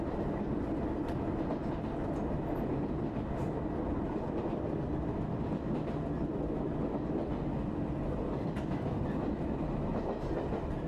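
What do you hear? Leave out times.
Izuhakone Railway Sunzu Line electric train car 7301 running between stations, heard from inside the car: a steady rumble of wheels on rails and running gear with no change in level.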